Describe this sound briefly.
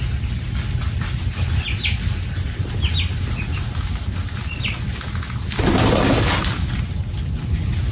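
Turkey poults peeping faintly now and then in short, high calls, over a low steady hum.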